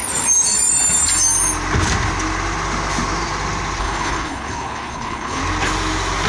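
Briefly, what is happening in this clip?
Side-loader garbage truck's engine running and pulling away down the street, its pitch rising and falling as it drives.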